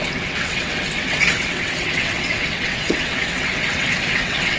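Steady sizzling hiss of butter melting in a pan on the stove, with the soft rustle of a gloved hand mixing brown sugar and cinnamon in a ceramic bowl.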